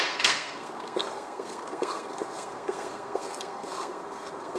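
A wooden spatula stirs and scrapes slivered almonds and pine nuts around a dry nonstick pan, making scattered light taps and clicks. Two sharper knocks come just after the start. A faint steady tone runs underneath.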